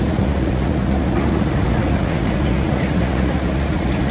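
Heavy demolition plant at work: a high-reach demolition excavator's diesel engine running steadily, with scattered small cracks and knocks of concrete breaking up.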